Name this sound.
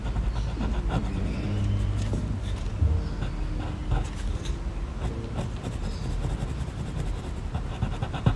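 pencil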